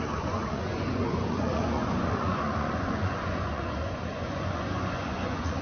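Steady noise of a twin-engine Boeing 737 jet airliner's engines on final approach to land, heard from outside the airfield.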